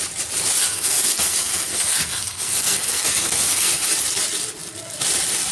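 Thin black plastic carry bag crinkling and rustling as pea pods are pulled out of it, with a sharper crackle about one and a half seconds in.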